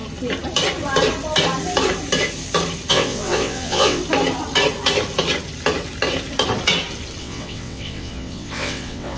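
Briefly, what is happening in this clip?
Pad thai stir-frying.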